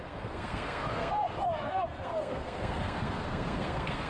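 Rushing whitewater of river rapids around an inflatable raft, a steady roar with wind buffeting the microphone. A voice calls out briefly in the middle.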